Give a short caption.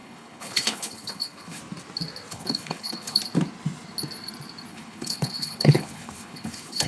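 A kitten pouncing and scrambling on a wooden floor at a string toy.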